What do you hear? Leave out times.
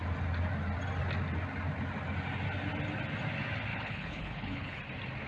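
4×4 jeep's engine running steadily under load while driving a rough dirt mountain track, heard from inside the cab as a constant low drone with road noise.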